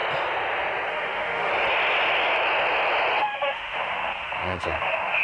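FM radio receiver hiss from a handheld transceiver's speaker tuned to the IO-86 satellite downlink: loud, even static for about three and a half seconds, the sound of the receiver with no usable signal. Then the hiss drops and faint, choppy voices of other stations come through the satellite repeater.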